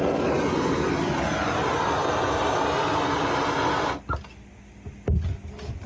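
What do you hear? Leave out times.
Handheld gas torch flame hissing steadily while soldering copper refrigerant line joints with Stay-Brite silver solder.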